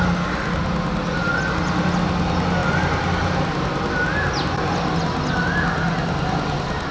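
Steady low hum of distant traffic, with a short rising-and-falling bird call repeated about every second and a half.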